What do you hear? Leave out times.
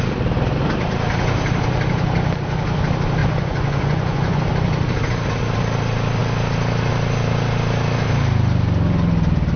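Heavy engine running steadily at a constant speed.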